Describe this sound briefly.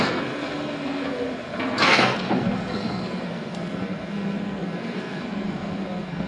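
JCB tracked excavator's diesel engine running steadily.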